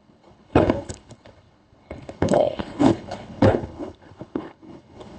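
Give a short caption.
A plastic water bottle being flipped and landing on a table.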